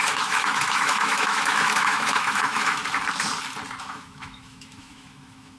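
Audience applauding: a dense patter of many hand claps that starts right away, holds for a few seconds and dies away about four seconds in.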